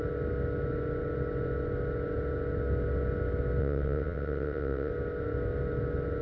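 Syma X8G quadcopter's motors and propellers hovering, heard through the camera mounted on it: a steady whine of several held tones over a rough rushing noise.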